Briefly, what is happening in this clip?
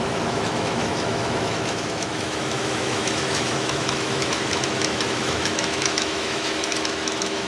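HO scale model freight train running past: steady hum of the locomotive motors with rapid light clicking of the cars' wheels over the rail joints.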